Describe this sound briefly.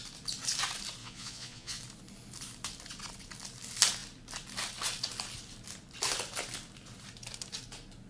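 Hand-opening a sealed box of hockey cards: the plastic wrapping and card packaging crinkle and tear in irregular crackling bursts, with a few louder rips among them.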